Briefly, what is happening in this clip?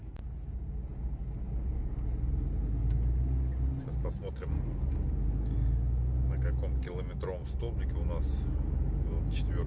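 Heavy truck's diesel engine and road noise heard from inside the cab, a steady low rumble as the truck rolls slowly toward a stop. A fast, faint ticking runs over it for most of the first two-thirds.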